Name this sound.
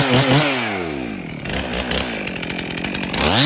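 chainsaw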